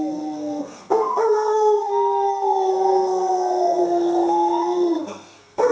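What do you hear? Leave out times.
A German Shepherd dog howling along with a man who is howling too.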